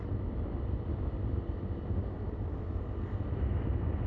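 Wind noise on the microphone of a moving motorcycle, with the bike's engine and road noise underneath, steady throughout.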